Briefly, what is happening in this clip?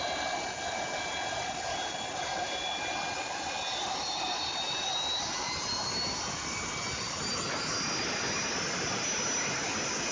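Boeing 727's Pratt & Whitney JT8D turbofan running on the ground: a loud, steady jet roar with a high whine on top.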